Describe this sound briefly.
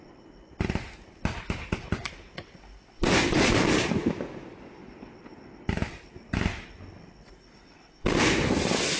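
A 32-shot, 500-gram fireworks cake firing in a fan.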